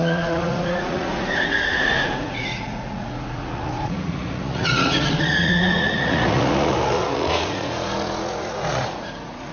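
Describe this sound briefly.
Street cars accelerating hard down a drag strip in pairs, engines revving and climbing in pitch through several gear changes. Short high-pitched squeals come in several times.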